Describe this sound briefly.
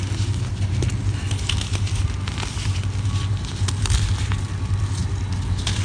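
Dry, crumbly clay-and-earth lumps being squeezed and crushed by hand: many short, crisp crunches and crackles as they break apart and the grit falls, over a steady low rumble.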